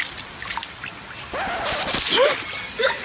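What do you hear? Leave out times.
Water splashing and dribbling in a shallow stream as hands and a bare foot are washed in it.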